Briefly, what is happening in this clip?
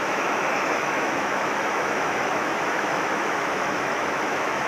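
Mountain stream water rushing steadily, an even hiss with no change.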